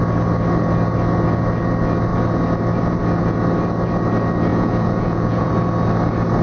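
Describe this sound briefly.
Savannah ultralight aircraft's engine and propeller running steadily at takeoff power, heard from inside the cockpit, with wind noise over the airframe.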